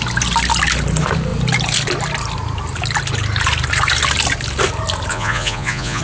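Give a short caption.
Water trickling and dripping from freshly washed cabbage leaves as they are lifted out of a bowl of water and laid in a plastic colander, with many small scattered drips and splashes.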